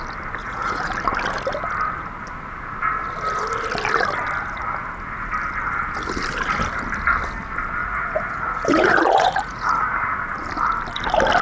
Antalgė, Lithuania, sculpture Aquarius
Open air sculpture park in Antalge village. There is a large exposition of metal sculptures and instaliations. Now you can visit and listen art. Recorded with hydrophones.
Utenos apskritis, Lietuva, 24 July